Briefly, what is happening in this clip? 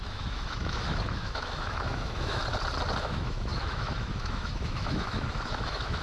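Mountain bike riding fast down a dirt singletrack: steady rush of wind on the microphone mixed with the tyres rolling and skimming over the dirt, with small knocks from bumps in the trail.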